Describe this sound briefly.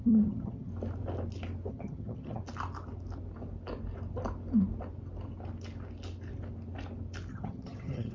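Mouth sounds of eating a cheese-filled sausage: biting through the casing and chewing, with irregular wet clicks and smacks and a few louder bursts.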